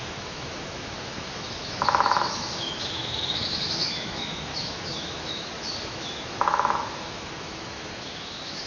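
Woodland ambience: songbirds chirping and trilling over a steady hiss, with a louder, lower, short call from another bird twice, about two seconds in and again some four and a half seconds later.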